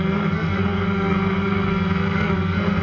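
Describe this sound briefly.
Electric motors and propellers of a small camera drone, heard from its onboard camera as a loud, steady whine-hum. The pitch rises and falls briefly a few times as the throttle changes.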